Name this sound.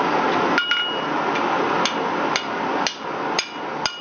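hammer on anvil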